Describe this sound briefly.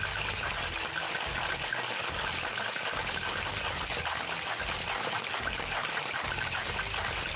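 Ice cubes rattling hard inside a stainless steel cocktail shaker being shaken with the drink's liquid, a dense, rapid, continuous clatter of ice against metal.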